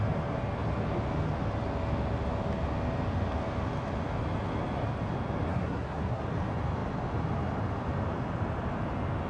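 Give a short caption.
Outdoor car-gathering ambience: indistinct voices in the background over a steady low rumble of vehicles.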